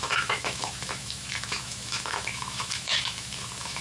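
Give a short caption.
Hands working a wet bar soap into thick lather: faint, irregular wet squelches and crackles of foam being squeezed and rubbed.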